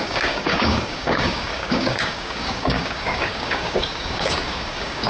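Footsteps on trail steps: irregular clicks and knocks about twice a second, a few landing with a duller thud.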